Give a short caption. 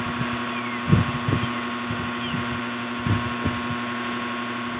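Steady hum with a few soft low thumps from chewing and handling french fries.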